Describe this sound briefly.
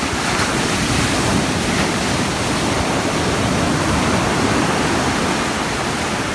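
Ocean surf breaking and washing up a sandy beach in a steady rush that swells and eases.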